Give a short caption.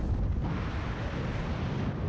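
Air rushing over a helmet camera's microphone during parachute canopy flight: a loud, low rumbling wind noise that rises and falls in gusts, with several brief lulls as the canopy turns.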